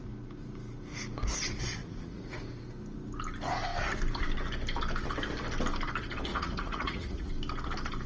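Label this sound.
brush rinsing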